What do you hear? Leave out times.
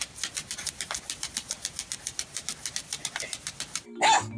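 A puppy's claws tapping fast on a tablet's glass screen.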